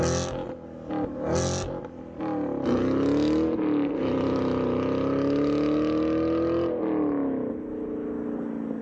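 A car engine revving, its pitch gliding up and down, with two short sharp bursts in the first two seconds and a long held rev in the middle that slowly rises and eases off.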